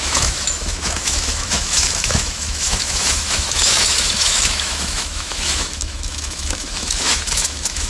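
Footsteps rustling and crunching through thick dry fallen leaves, with scattered sharp cracks of twigs underfoot.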